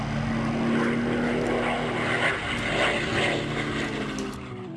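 Propeller aircraft engine running with a steady drone, fading out near the end.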